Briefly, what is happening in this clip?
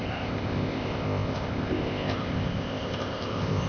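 Heavy truck engine running steadily, a low hum that shifts slightly in pitch.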